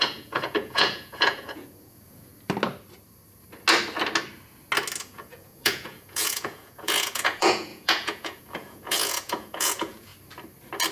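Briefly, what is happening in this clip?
Hands and tools working the hose fittings on an engine-bay oil catch can: irregular small metallic clicks and knocks.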